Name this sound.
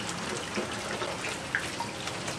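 water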